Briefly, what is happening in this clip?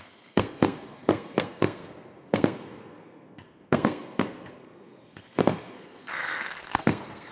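Fireworks going off: sharp bangs, two falling whistles.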